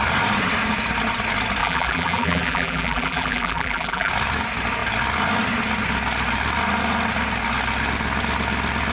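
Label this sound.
car engine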